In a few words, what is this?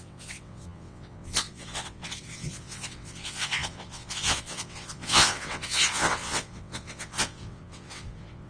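foil wrapper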